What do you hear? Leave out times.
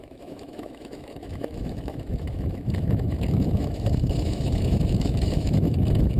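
Mountain bike ride noise picked up by a camera on the rider: tyres rumbling and crunching over loose volcanic rock and gravel, with the bike and camera rattling.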